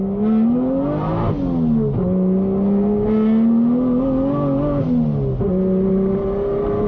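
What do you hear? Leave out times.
Toyota 1JZ VVTi inline-six in a Nissan 240SX S13 drift car, heard from inside the cabin at full throttle. The revs climb, hold and drop sharply again and again.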